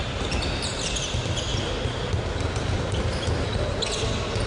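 Handballs bouncing on a wooden sports-hall floor and smacking into hands during a passing and dribbling drill, many knocks overlapping, with short high sneaker squeaks as players run and turn.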